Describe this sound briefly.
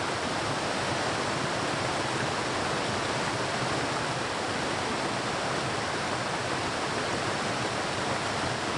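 Waterfall cascading down a series of rock ledges: a steady, even rush of falling and splashing water.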